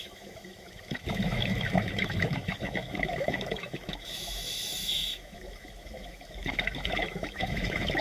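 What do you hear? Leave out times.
Scuba diver breathing underwater through a regulator.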